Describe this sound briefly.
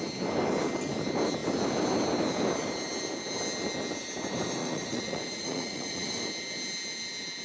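Radio-controlled scale model of an Aérospatiale SA 315B Lama helicopter in flight.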